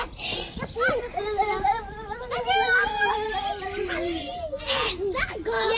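Young children's voices at play: shouts and squeals, with one high, wavering voice held in a long drawn-out call through the middle.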